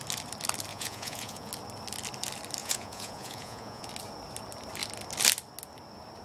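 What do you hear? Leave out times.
A crinkly clear plastic bait package being opened and handled by hand, crackling and crinkling irregularly.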